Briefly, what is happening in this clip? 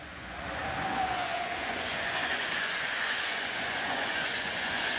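Locomotive-hauled passenger train passing through the station at speed.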